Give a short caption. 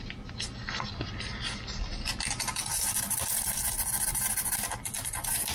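Hand scraping on the anodized aluminium housing of a soldering station, trying to scratch the anodized coating off around a screw hole. A few light clicks come first.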